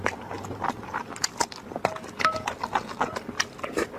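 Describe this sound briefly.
Wet, close-miked chewing and lip-smacking of a person eating spicy food.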